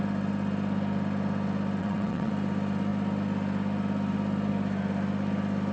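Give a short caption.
Compact tractor's diesel engine idling steadily while it warms up, one even low hum that does not rise or fall.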